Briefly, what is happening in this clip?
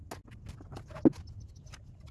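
Dry sand being scraped and pushed into a trench with a small hand trowel: scattered gritty scrapes and light ticks.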